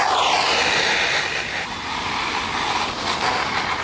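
HPI WR8 Flux electric RC rally car passing close on gravel, its brushless motor whining and its tyres spraying gravel. The pitch falls as it goes by at the start, then the sound fades as the car drives away.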